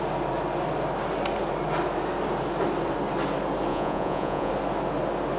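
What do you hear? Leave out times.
Handheld eraser rubbing marker off a whiteboard in repeated back-and-forth strokes, a steady scrubbing rasp.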